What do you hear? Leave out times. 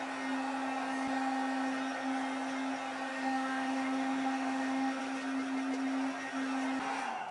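Vitek hair dryer with a round brush head running steadily with a constant hum and blowing air while drying short hair.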